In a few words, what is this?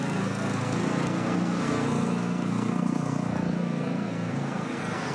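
vehicle engine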